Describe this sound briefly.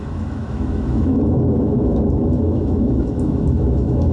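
Thunderstorm with rain.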